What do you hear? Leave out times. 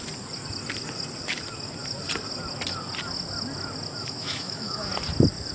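Insects chirring steadily at a high pitch.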